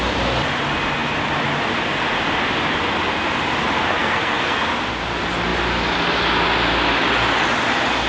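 City street traffic: a steady wash of car noise with a low rumble underneath, shifting slightly about four and a half seconds in.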